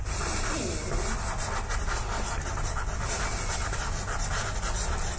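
Pastel pencil scratching across pastel paper in a run of short, quick shading strokes.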